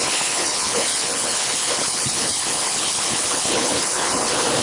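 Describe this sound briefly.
Gravity-feed spray gun spraying paint with compressed air: a steady hiss, with a few brief breaks in the spray.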